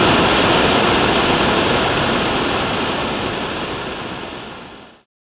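A steady rushing roar with no clear pitch, which fades away over about five seconds and then cuts off abruptly into silence.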